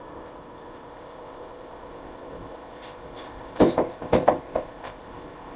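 Things being handled on a potting bench: a quick cluster of knocks and rattles about three and a half seconds in and one small knock near the end, over faint steady background noise.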